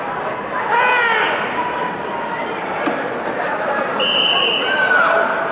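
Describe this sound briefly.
Crowd of spectators in a large hall, many voices talking and calling out over one another at a steady level, with a few louder shouts standing out.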